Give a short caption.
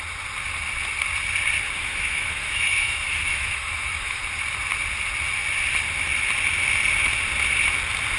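Wind rushing over a camera's microphone during a parachute descent.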